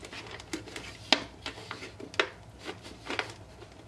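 Thin plastic bottle crackling and clicking as it is squeezed and a cardboard wing piece is forced through slits cut in its sides: a few scattered sharp crackles at irregular intervals.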